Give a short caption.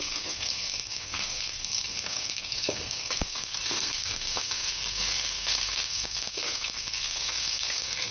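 Sliced onions sizzling in hot ghee in a pressure cooker and a frying pan.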